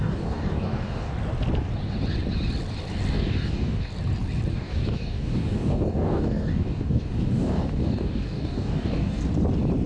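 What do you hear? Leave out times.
Strong wind buffeting the microphone aboard a small boat, over the boat's motor running as a steady low rumble.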